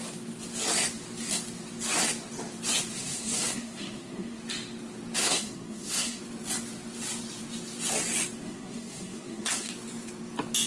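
Elastic stretch tape being pulled off its roll and wrapped around a foot and big toe, in a dozen or so short pulls at uneven intervals.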